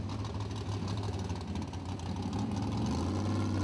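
Off-road racing buggy's engine running as it climbs a steep dirt hill, heard from a distance, getting louder about three seconds in.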